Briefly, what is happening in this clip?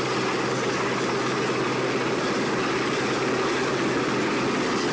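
Westland Sea King rescue helicopter hovering low overhead, its rotor and twin turbines making a loud, steady, dense noise.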